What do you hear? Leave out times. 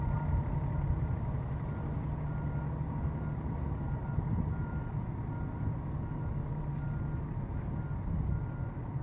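FDNY fire engine's diesel running as it backs into its firehouse bay.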